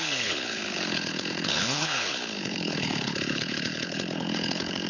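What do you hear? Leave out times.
Two-stroke chainsaw cutting into a large tree trunk, its high engine note dipping and rising again and again as the chain bogs in the wood and recovers.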